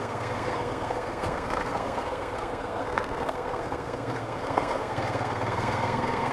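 Yamaha FZ motorcycle engine running as the bike is ridden, the engine note growing a little louder about five seconds in.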